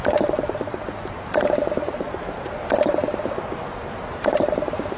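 PAW 40 model diesel engine being hand-flicked four times. Each flick gives a sharp crack followed by a quick run of pops that fades out within about a second: the engine firing briefly on a primer charge without catching.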